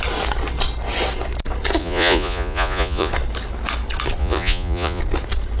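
Close-miked eating: crunchy bites and chewing, with many short sharp mouth clicks and a longer noisy stretch near the middle.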